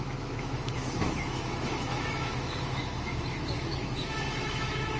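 Volvo EC210D excavator's diesel engine running steadily with an even, low hum.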